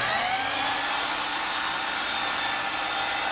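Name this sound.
miter saw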